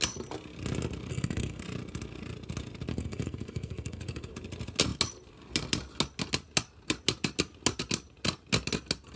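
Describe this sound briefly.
Two Beyblade Burst spinning tops whirring and grinding against each other and the plastic stadium floor.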